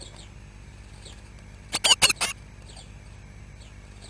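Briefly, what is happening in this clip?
Blue tit nestlings calling inside the nest box.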